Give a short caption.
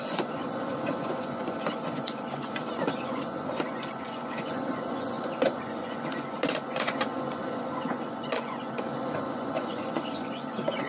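Scattered knocks, clunks and rustles of food packages and containers being handled and set onto kitchen cabinet shelves, over a steady hum.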